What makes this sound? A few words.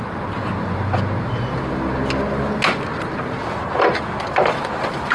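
spray bottle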